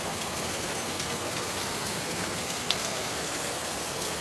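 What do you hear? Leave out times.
Heavy rain falling steadily on a wet road and leafy vegetation: an even hiss of rain with a few sharper drop ticks now and then.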